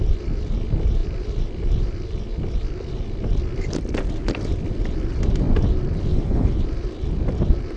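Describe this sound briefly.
Wind buffeting the microphone of a bicycle-mounted camera during a ride, a steady low rumble that gusts up and down. A few sharp clicks and rattles from the bike and mount come through now and then.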